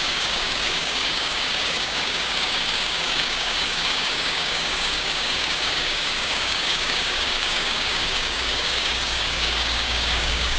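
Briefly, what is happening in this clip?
Steady heavy rainfall hissing evenly.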